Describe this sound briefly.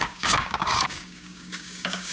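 Wide PVC heat-shrink tubing crinkling and rustling as it is pulled over a battery pack.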